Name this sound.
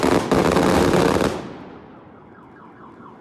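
firework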